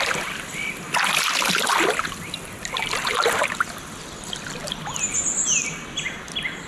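Shallow river water splashing and sloshing in three short bursts around a wading angler's legs as he handles a caught channel catfish. In the second half, faint short falling chirps come about two a second.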